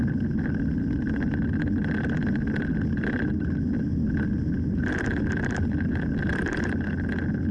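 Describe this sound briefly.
Steady road noise inside a moving car's cabin: engine and tyre drone at cruising speed.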